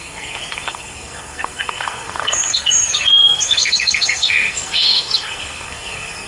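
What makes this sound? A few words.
wild turkey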